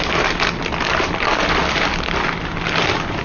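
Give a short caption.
Clear plastic bag crinkling as it is pulled off a bench power supply.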